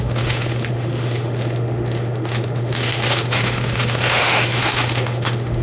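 Thin plastic wrapping crinkling as it is pulled open and off a roll of embroidered ribbon trim, with scattered small crackles and a louder rustle about four and a half seconds in.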